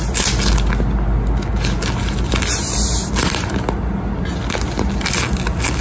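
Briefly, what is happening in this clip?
Homemade tape-covered paper squishies being squeezed and handled, giving irregular crinkling and crumpling of paper and tape with occasional sharp crackles.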